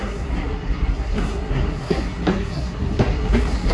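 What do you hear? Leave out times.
An NJ Transit double-deck passenger train rolling past.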